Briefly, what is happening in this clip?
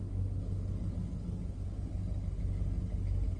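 Chevrolet K10 Blazer mud racer's engine idling with a steady, loud low rumble.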